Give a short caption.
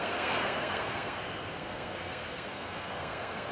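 Surf washing onto the beach.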